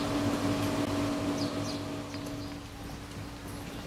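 A steady mechanical hum, like a fan or air-conditioning unit, that fades out about three quarters of the way in, with a few short, high, falling chirps over it.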